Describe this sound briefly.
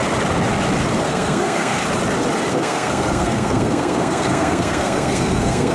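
Westland Sea King helicopter in a low hover as it descends, with its main rotor and twin Rolls-Royce Gnome turboshaft engines running loud and steady. A thin steady high whine runs over the rotor noise.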